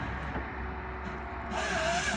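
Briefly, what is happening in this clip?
Hitachi tracked forestry machine's diesel engine running steadily under hydraulic load as the boom and head work.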